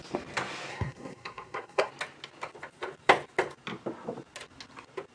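Hands working with a small screwdriver on the LED holder of a metal computer case: irregular light clicks and taps, with a dull knock at the start and another about a second in, and a sharper click about three seconds in.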